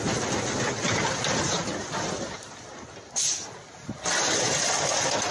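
Dump truck engine running as the truck moves along a snowy road. A brief loud rushing noise comes about three and a half seconds in, and a longer, louder one about a second later.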